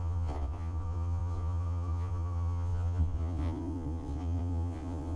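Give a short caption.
Twin-cylinder adventure motorcycle engine running steadily with a fast, even low throb.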